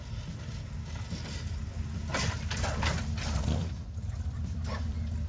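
A car engine running with a steady low rumble, which grows louder about two seconds in.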